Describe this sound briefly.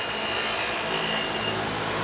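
Surface grinder running steadily.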